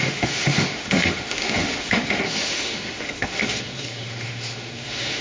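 Hand-operated metal lift arm on a dock being worked by its handle: irregular mechanical clicks and knocks, most of them in the first half.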